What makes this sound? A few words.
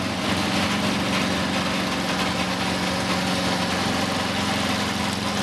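vehicle engine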